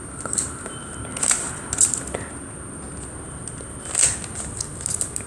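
3x3 Rubik's cube being turned by hand: irregular plastic clicks and clacks as its layers are twisted, the sharpest one a little after the middle.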